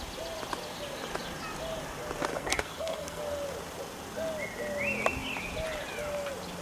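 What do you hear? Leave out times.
Birds calling.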